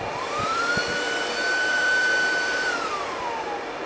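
Small high-speed cooling fan of a server power supply spinning up as the mining rigs are powered on: a whine that rises in pitch, holds steady for about a second and a half, then winds down to a lower pitch near the end. A steady fan hiss runs underneath.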